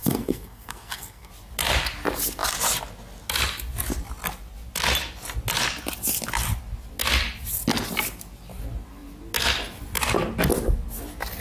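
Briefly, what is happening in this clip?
Small hatchet chopping a thin green stick on a wooden stump.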